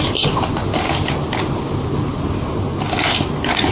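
A cardboard toy box handled on a table: a few light, scattered taps and clicks, bunched about a second in and again near the end, over a low steady hum.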